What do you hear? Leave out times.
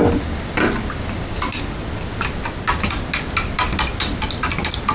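Rubber-band-driven paddle blades of a small 3D-printed plastic boat slapping the bath water in rapid light ticks.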